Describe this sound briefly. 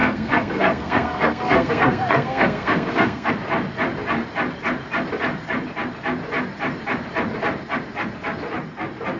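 Steam locomotive working.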